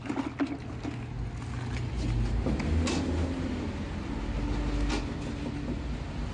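Steady low motor drone with a few sharp knocks, about 0.5, 2.9 and 4.9 seconds in.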